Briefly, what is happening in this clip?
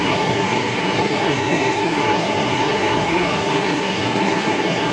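Metal lathe running steadily with its gear train engaged, a steady hum and whine, while a single-point tool takes a thread-cutting pass on a 7/8-inch UNF thread.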